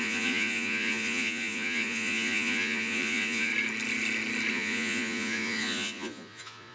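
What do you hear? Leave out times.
Pedrazzoli Mec Brown cold saw's circular blade cutting through metal bar stock, a steady sound with a high whine over a low hum. The cut is dry, with only a sprayed-on cutting lubricant and no flood coolant.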